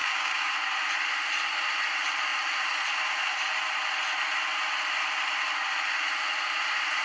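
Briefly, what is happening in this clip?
Simulated lathe cutting sound from a CNC lathe simulator app, a steady, unchanging scraping noise while the tool runs a grooving cycle on the turned part.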